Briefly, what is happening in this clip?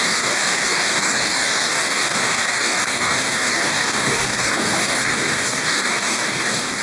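Heavy thunderstorm rain pouring down in a steady dense hiss.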